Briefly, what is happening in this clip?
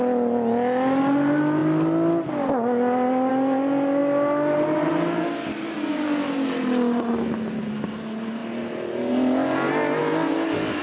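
Datsun 240Z rally car's engine revving hard on a tarmac stage. Its pitch climbs and drops again and again as it goes up and down through the gears and lifts for corners.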